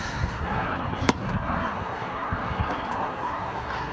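Steady outdoor background noise with a faint low hum, and a single sharp click just over a second in.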